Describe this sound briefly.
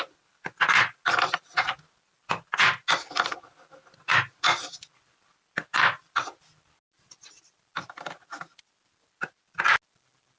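Wooden balls knocking and clacking against a wooden scoop, a wooden bowl and wooden cups as they are scooped up one by one and dropped into the cups. A long series of separate sharp knocks in small clusters, with a few short pauses.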